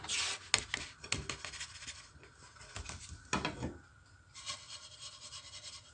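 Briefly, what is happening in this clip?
Scraping, rubbing and a few light knocks as a cooked semolina baghrir is lifted off a non-stick frying pan and laid on a paper-towel-lined plate.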